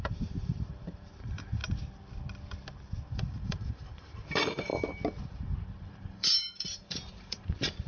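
Steel rebar and a metal bending pipe knocking and clinking as short lengths of rebar are bent over a wooden jig. A loud metallic clank with a brief ring comes about four and a half seconds in, and another sharp clink a couple of seconds later.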